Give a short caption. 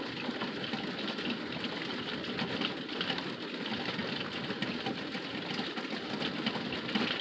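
Heavy rain and hail pelting the roof of an RV, heard from inside: a dense, steady patter of countless small impacts, coming down hard.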